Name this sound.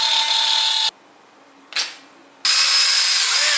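electric drill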